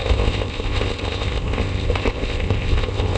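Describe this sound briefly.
Mountain bike rolling over a rough gravel track, with a steady low rumble of wind and tyre noise on the microphone and scattered clicks and rattles from the bike over the stones.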